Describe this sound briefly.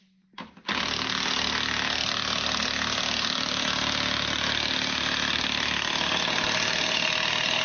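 Air impact wrench running in bursts with a dense, rattling hammer.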